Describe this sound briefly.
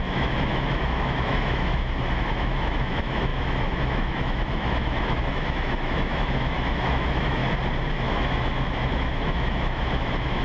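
Steady, loud rush of air in the flight chamber of a vertical wind tunnel for indoor skydiving, driven up through the mesh floor past the flyers, with wind buffeting the microphone.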